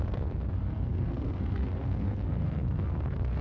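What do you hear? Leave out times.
Steady low rumble of the Soyuz-2.1b rocket's engines in flight, with the first-stage boosters and core stage still firing.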